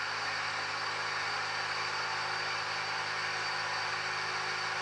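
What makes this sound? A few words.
motorcycle engine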